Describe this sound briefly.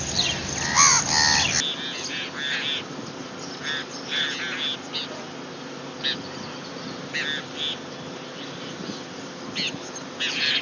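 A flock of crows cawing, many short calls one after another and sometimes overlapping, as they gather to be fed.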